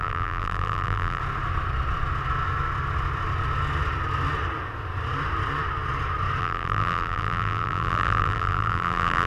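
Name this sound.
snowmobile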